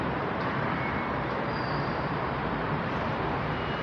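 Steady background din of a busy urban train station, a low rumble and hiss with no distinct events.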